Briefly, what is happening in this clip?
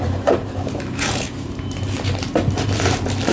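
Scattered light clinks and rustles of handling around a steel mixing bowl, as spice is added to a chicken and onion momo filling, over a steady low hum.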